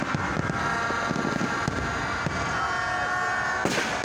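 Aerial fireworks going off: scattered bangs from bursting shells over a constant background din, with a sharper, louder bang about four seconds in.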